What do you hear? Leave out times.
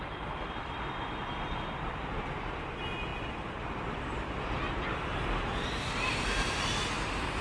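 Steady hum of distant city traffic with faint voices of people around.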